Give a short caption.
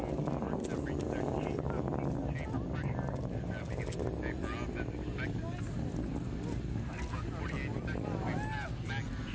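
Delta II rocket's engines and solid boosters in flight: a continuous deep rumble laced with sharp, irregular crackling.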